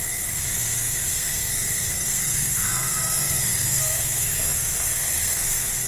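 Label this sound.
hiss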